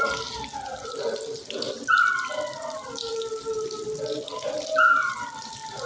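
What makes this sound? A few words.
dog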